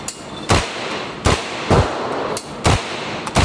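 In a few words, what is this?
submachine gun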